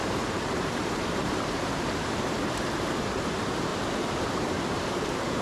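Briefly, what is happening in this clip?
A rocky stream rapid rushing steadily over and between boulders.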